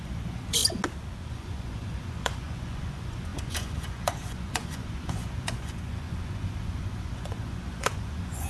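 Common raven making short, sharp clicking sounds, about ten at irregular intervals, the loudest about a second in, over a low steady rumble.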